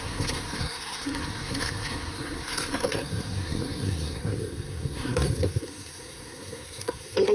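Chips frying in hot oil, a steady low bubbling and sizzling that drops away about six seconds in, with a few clicks of the slotted spoon as the fried chips are lifted out and tipped into the colander. A single loud, ringing knock comes near the end.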